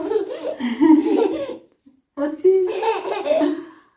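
A toddler laughing in two long stretches, the second starting a little after the middle.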